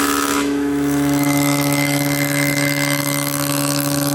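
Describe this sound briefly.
Wadkin RM planer thicknesser switched on with a clunk.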